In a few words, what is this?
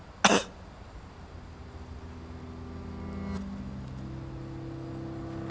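cough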